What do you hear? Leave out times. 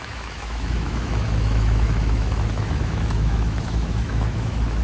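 City street traffic in the rain: a steady hiss of rain and tyres on wet road, with engines running low underneath.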